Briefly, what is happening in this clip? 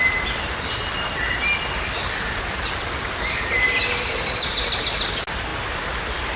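Steady rush of a waterfall, with a songbird singing in spells of rapid trills and chirps.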